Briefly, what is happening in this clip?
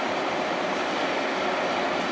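Steady running noise of an Ammann AP240 pneumatic-tyred roller driving.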